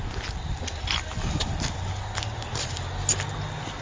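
Footsteps crunching over rubble and broken concrete debris, a few short crunches about two a second, over a low background rumble.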